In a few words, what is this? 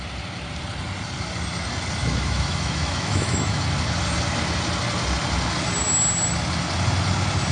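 fire truck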